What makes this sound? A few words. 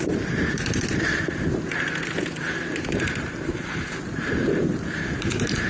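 airsoft gun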